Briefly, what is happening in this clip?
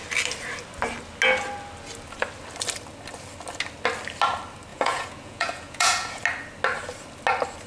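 A wooden spoon stirs and scrapes rice, black beans and corn frying in a pan.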